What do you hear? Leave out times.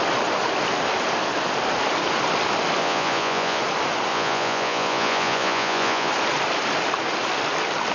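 Rocky stream rushing over small cascades: a steady, even rush of water.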